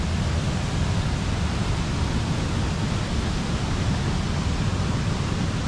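A 25-metre waterfall at low flow pouring into its plunge pool: a steady rushing of water.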